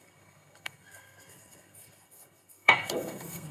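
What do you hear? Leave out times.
Sharp knocks and taps of a wooden rolling pin on a metal rolling board as puri dough is rolled out.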